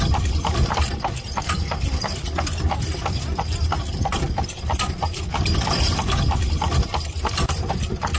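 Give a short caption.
Carriage horse's hooves clip-clopping at a steady trotting rhythm on a paved road, over a steady low rumble.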